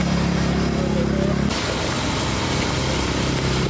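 A motor engine running steadily with a low hum, its sound shifting abruptly a little under two seconds in.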